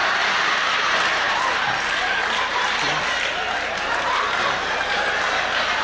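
Live audience laughing with some clapping, a steady wash of crowd sound that eases off slightly toward the end.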